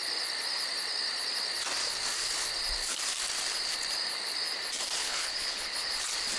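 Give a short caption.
Night ambience of crickets chirping steadily in fast, even pulses, with a few short crunches of footsteps in dry leaves.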